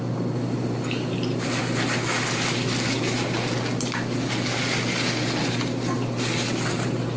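Close-up eating sounds of a person eating with her fingers: wet chewing, lip smacking and finger sucking in a run of short bursts from about two seconds in, over a steady low hum.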